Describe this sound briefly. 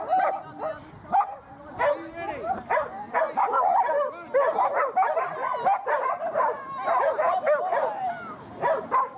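Dogs barking and yipping over and over, with barely a pause.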